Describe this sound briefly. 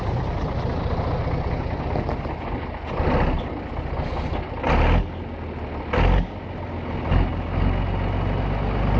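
Turbocharged MWM diesel engine of an old Fendt tractor pulling hard.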